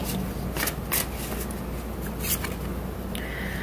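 A deck of tarot cards being shuffled by hand, faintly: soft sliding of the cards with a few scattered light clicks.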